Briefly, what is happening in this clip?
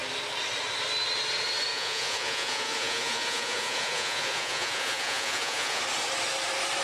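Lufthansa Airbus A320neo's Pratt & Whitney PW1100G geared turbofans at takeoff thrust as the jet starts its takeoff roll.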